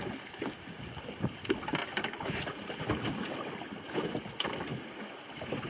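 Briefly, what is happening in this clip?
Wind buffeting the microphone on an open boat, with irregular knocks and taps as a hooked catfish twists in a landing net on the deck.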